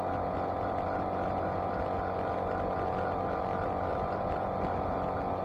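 Outboard motor of a Shadow Cast 16 skiff running steadily at speed with the boat on plane, its even engine note holding without change, over the rush of water and spray off the hull.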